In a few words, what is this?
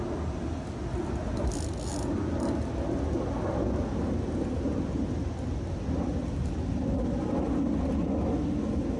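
background rumble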